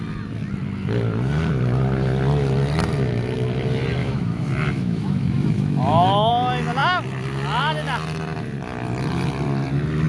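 Motorcycle engines running during a dirt-track race: a steady engine drone, with sharp revs rising and falling in pitch as a bike passes close, about halfway through and again shortly after.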